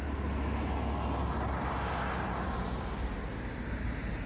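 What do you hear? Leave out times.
A car driving past on the road.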